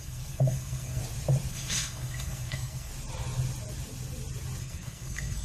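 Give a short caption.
Scattered light clinks and soft knocks of small aluminium cups being handled on a silicone mat while kataifi pastry strands are pressed into them, over a low steady hum.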